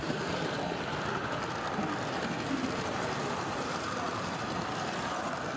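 Model railway locomotives running past close by on the layout's track: a steady mechanical rattle of small wheels and motors that eases near the end.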